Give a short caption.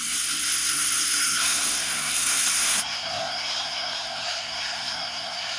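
Motorcycle under way on an open road: a steady rush of wind on the microphone mixed with engine noise.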